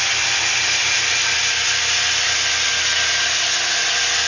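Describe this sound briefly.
Hand-held Flex electric wet polisher running steadily.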